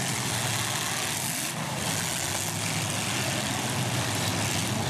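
Engines of several full-size demolition derby cars running together in a steady, loud din.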